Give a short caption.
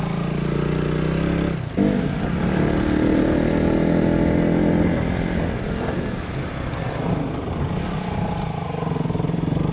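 Motorcycle engine running under way.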